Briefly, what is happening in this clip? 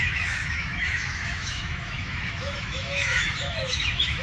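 Mixed wild birdsong: many small birds chirping and twittering.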